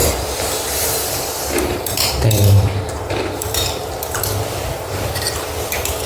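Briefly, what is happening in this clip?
Spoon and fork clinking and scraping against a plate while eating instant noodles: scattered light clicks throughout.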